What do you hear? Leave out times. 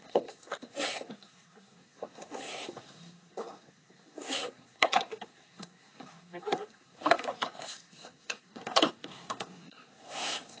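Wooden boards and a steel hinge being handled on a wooden workbench, giving scattered knocks and scrapes.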